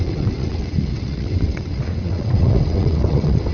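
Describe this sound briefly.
Steady rain with rolling thunder.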